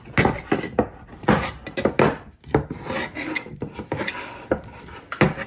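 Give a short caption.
A wooden-handled spatula stirring and scraping a thick sourdough starter of flour and water around a glass mason jar, with repeated sharp clicks and knocks against the glass.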